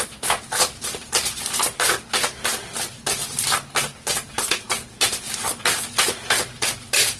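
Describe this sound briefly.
A deck of cards shuffled by hand.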